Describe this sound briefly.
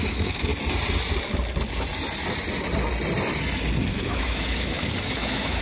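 Foam lance spraying thick snow foam onto a car's bodywork: a steady hiss that does not let up, over a low machine drone.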